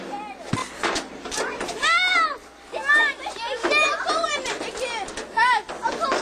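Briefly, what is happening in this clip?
Several children's voices shouting, calling and squealing over one another at play, with many high calls that rise and fall in pitch.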